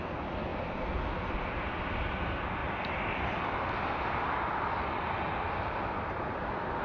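Jet airliner engines running, a steady rushing noise that swells slightly in the middle.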